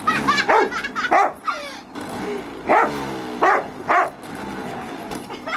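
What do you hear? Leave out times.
A black Labrador-type dog barking in short, sharp barks, about a dozen of them at uneven intervals, as it goes for an electric hover mower. The mower's motor hums steadily underneath.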